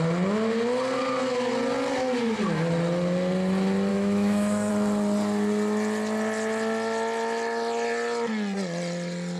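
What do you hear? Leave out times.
Skoda 130 rally car's rear-mounted 1.3-litre four-cylinder engine running hard at high revs through several passes. Its pitch rises through the gears, drops sharply on braking and climbs again under acceleration.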